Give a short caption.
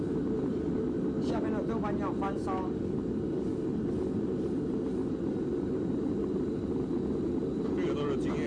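Steady, loud low roar of a commercial gas wok burner at full flame while a wok of chili and bean-paste base fries.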